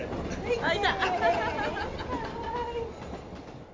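A babble of several voices talking over one another, with no single clear speaker, starting abruptly and fading toward the end.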